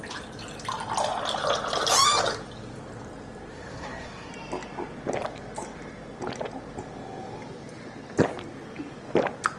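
Water from an AO Smith water purifier's dispensing tap running into a glass for about a second and a half, the pitch rising as the glass fills. Afterwards come scattered small clicks and knocks, and a sudden louder sound right at the end.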